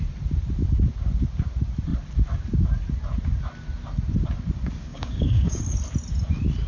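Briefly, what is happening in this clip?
Low, steady rumbling and crackling of wind buffeting the phone's microphone outdoors.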